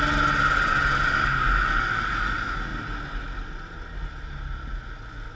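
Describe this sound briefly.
1979 Arctic Cat El Tigre 6000's liquid-cooled 440cc Suzuki two-stroke engine running steadily.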